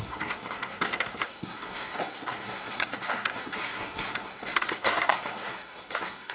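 Footsteps on a concrete tunnel floor: irregular taps and scuffs, with a longer scraping scuff about five seconds in.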